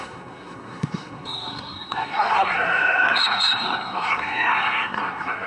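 Referee's whistle sounding one long, steady blast, marking full time, with players' voices shouting over it.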